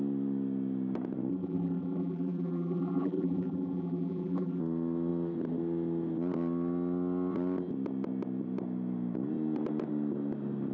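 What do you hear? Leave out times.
KTM 125 Duke's single-cylinder engine through an Akrapovic exhaust with its baffle removed, accelerating hard. Its note climbs in pitch and drops back again and again as it runs up through the revs, with occasional sharp cracks.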